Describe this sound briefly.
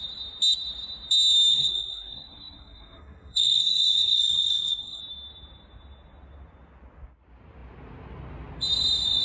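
Molten Blazza plastic referee whistle blown in a string of shrill, single-pitched blasts: single short toots, quick double and triple toots, a fluttering trill and a long blast, each echoing off the empty stadium stands. The last blast, blown about 50 m away, is quieter.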